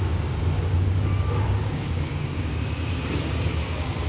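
Diesel train pulling away, hauled by the Hitachi 4501 diesel-electric locomotive. Its engine is a steady low rumble that eases slightly after about two seconds as the train draws off.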